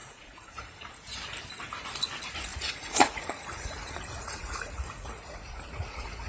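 Dogs at play, with one sharp short dog sound about two and a half seconds in and a low rumble near the end.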